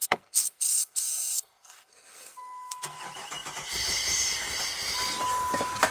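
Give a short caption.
Short hisses of starting fluid sprayed into the intake.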